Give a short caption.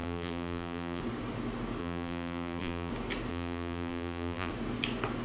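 Plastic drink bottle of pineapple coconut flavoured water being twisted open.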